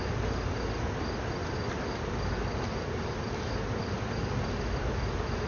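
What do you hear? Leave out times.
Honeybees buzzing steadily around an open hive box.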